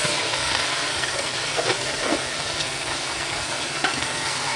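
Raw chicken pieces sizzling steadily in hot oil in a large aluminium pot, with a few light clicks of a metal spoon against the pot.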